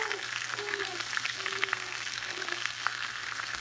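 Breaded chicken breasts shallow-frying in hot oil in a skillet: a steady crackling sizzle full of small pops.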